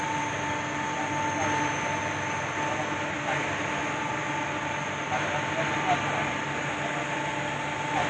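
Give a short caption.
Electric motor and hydraulic pump of a crane's power pack running with a steady whine, driving the boom and grab.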